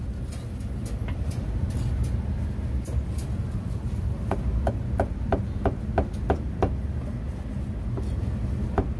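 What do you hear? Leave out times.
Meat cleaver chopping braised pork on a thick round wooden chopping block: runs of quick, sharp chops separated by short pauses, over a steady low rumble.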